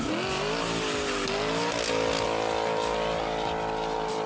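A car engine revving: its pitch climbs over the first two seconds, then holds steady at high revs.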